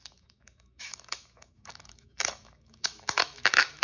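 Clear plastic shipping cups being handled and white packing material being pulled apart by hand: a run of short crinkles, rustles and clicks, loudest and thickest near the end.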